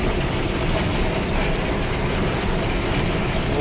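Truck cab noise while driving downhill: a steady low engine and drivetrain rumble mixed with road and tyre noise, heard from inside the cab.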